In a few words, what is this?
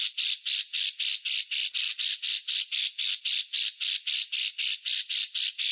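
songbird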